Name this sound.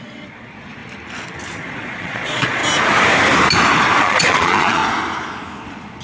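tyre lever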